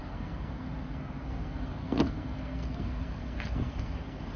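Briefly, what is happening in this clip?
Steady low rumble of an idling truck diesel engine.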